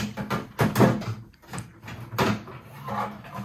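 Wooden drawer being fitted into a newly assembled IKEA chest of drawers: a series of irregular knocks and clacks as it is worked onto its runners and into the frame.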